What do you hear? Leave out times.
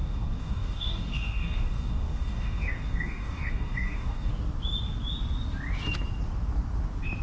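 Small birds chirping and twittering now and then over a steady low rumble of outdoor background noise, with a few faint clicks.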